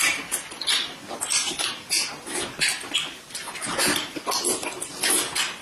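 Close-up eating sounds: wet chewing, lip smacks and slurps of noodles and soup, short and irregular, a few each second.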